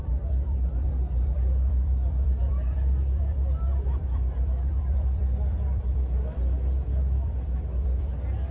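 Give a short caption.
Crowd chatter over a low, steady rumble of slow-moving classic cars, among them an air-cooled Volkswagen Beetle.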